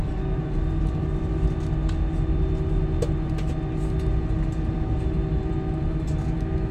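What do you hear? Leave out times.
Airliner cabin noise as the plane rolls along the runway after touchdown and slows: a heavy rumble from the wheels and jet engines under steady engine tones.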